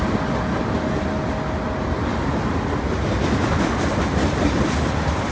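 Two CN freight trains rolling past each other on adjacent tracks: a steady rumble of steel wheels on rail from covered hoppers and centerbeam lumber cars.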